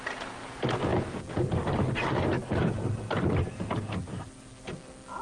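Clunks and clicks of a VCR tape mechanism loading a cassette, as simulated by a VHS-effect app. A short rising whine follows near the end as the deck goes into play.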